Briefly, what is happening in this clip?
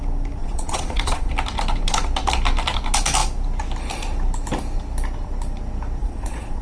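Computer keyboard keys clicking in irregular taps.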